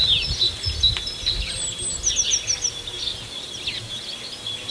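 Outdoor birds chirping and calling, with a quick run of four or five short, high, falling notes about two seconds in. A low rumble underneath fades away over the first few seconds.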